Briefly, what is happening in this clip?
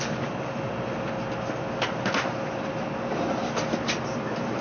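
Running noise heard inside the cabin of an N700 series Shinkansen slowing on its approach to the terminus: a steady rumble with a steady tone held underneath, broken by irregular sharp clicks from the wheels on the track.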